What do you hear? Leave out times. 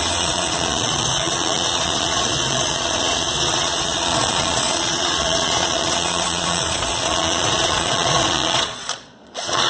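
Cordless drill running steadily with a small spade bit boring through a wooden board, handling it with no problem.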